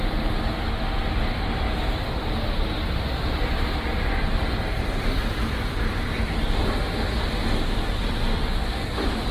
Ice Factory
Binaural recordings
Sony PCM D100+ Soundman OKM II